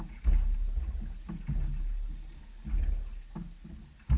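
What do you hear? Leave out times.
Choppy waves slapping against the hull of a small fishing boat.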